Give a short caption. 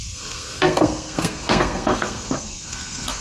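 Steel pry bar clanking and scraping against the fan grille on top of an air-conditioner condenser unit, as the cover is pried to get it loose. The knocks come in three short clusters with quieter gaps between.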